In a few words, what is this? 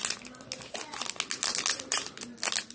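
foil wrapper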